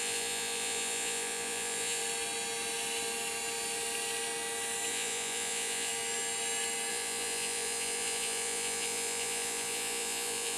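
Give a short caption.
Boeing 737 vertical gyroscope's rotor spinning up after power-on: a steady electrical hum under a high whine that climbs slowly in pitch as the rotor gains speed toward its running speed.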